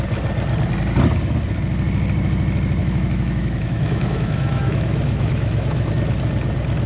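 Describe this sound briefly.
Harley-Davidson Road Glide's V-twin engine running at low speed as the motorcycle rolls off slowly.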